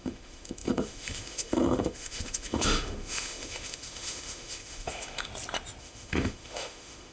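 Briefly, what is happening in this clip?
A C-Clipper circlip installer pressing a wrist pin circlip into the pin bore of a new two-stroke piston: irregular light clicks and knocks of metal and plastic being handled.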